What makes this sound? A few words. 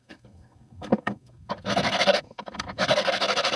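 metal file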